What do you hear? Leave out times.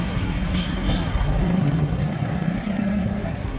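Wind rushing over the microphone of a camera on a moving bicycle.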